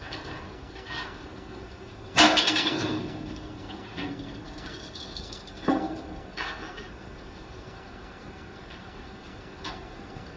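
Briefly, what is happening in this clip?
Metal clanks and rattles as a tram's roof pantograph is raised to the overhead contact wire.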